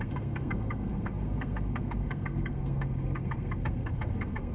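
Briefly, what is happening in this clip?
Truck engine running steadily at road speed, heard from inside the cab, with a low drone and road noise.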